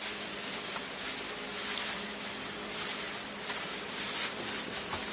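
A steady low hum under an even hiss, with a few faint scattered ticks.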